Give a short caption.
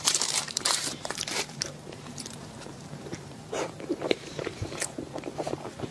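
Close-miked biting and chewing of soft mochi cream cakes: wet mouth clicks and smacks.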